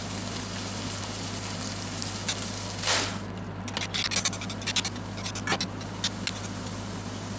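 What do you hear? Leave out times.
Sliced onions sizzling quietly in a stainless steel pan as they are left to sit and brown on medium heat, over a steady low hum.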